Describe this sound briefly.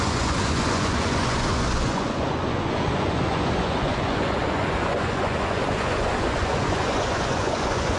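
Muddy floodwater raging through a concrete inlet channel: a steady, loud rush of fast, turbulent water.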